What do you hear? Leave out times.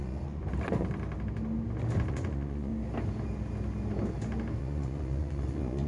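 Double-decker bus running, heard from the upper deck.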